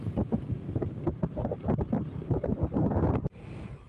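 Heavy, gusty wind buffeting the microphone while riding along a road, with a vehicle's rumble beneath. It cuts off suddenly about three and a half seconds in, leaving a much quieter background.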